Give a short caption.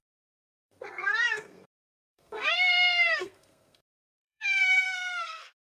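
Recorded domestic cat meows played back one after another from a cat-sounds app.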